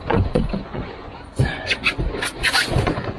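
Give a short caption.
Irregular knocks, bumps and scrapes as a person climbs into a loaded 16-foot Royalex Prospector open canoe and kneels down, the hull knocking and scraping under his weight.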